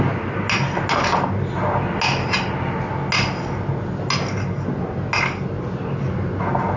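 Metal spoon clinking and scraping against the rim of a drinking glass and a ceramic bowl while thick whipped dalgona coffee is scooped onto milk: a string of light, irregular clicks.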